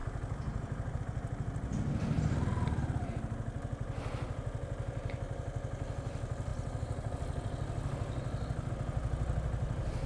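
Yamaha R15 V3's single-cylinder engine running at low revs with a steady, rapid pulse as the bike crawls over a rough dirt road, with some clatter.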